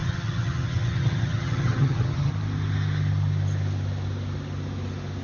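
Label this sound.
road traffic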